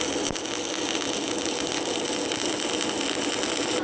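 Steady electrical hum and hiss from an inverter stick-welding setup, with one sharp click about half a second in.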